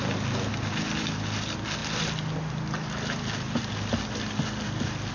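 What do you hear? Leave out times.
A plastic bag crinkling as crushed grain is poured from it into a cooler mash tun of hot water.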